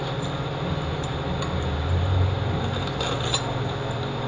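Steady low hum of a fan, with a few light metallic clicks about three seconds in as bolts and small parts are handled during the transmission reassembly.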